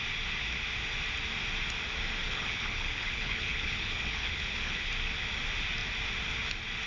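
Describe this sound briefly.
Wind rushing over the microphone of a sport motorcycle at road speed, with a faint steady engine note underneath.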